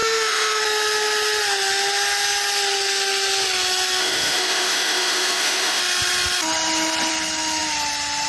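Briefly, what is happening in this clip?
Small electric rotary tool with a yellow polishing pad running against a diecast metal model car body, a steady high whine.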